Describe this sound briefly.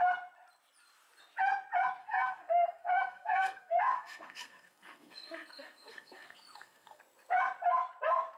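A dog yipping and whimpering in repeated high-pitched bursts.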